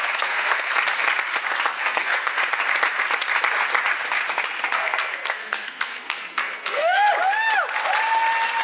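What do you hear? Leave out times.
Theatre audience applauding.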